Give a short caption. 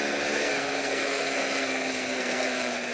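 Honda C90's small air-cooled four-stroke single-cylinder engine pulling along a dirt track, over a steady rushing noise.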